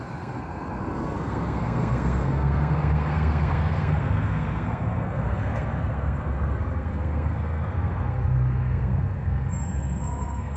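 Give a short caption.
Road traffic passing close by: cars and a bus going along the street, their engine rumble and tyre noise swelling and fading as each vehicle passes.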